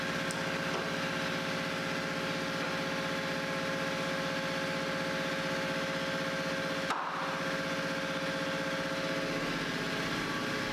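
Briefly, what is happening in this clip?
A motor running steadily with a constant hum of several even tones.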